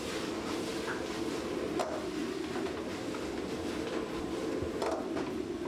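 Steady rush of a high-flame gas wok burner under a wok as stir-fried beef and vegetables are tossed and stirred, with sizzling and a metal spatula scraping the pan. Two sharp metal clanks stand out, about two and five seconds in.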